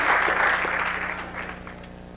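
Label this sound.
audience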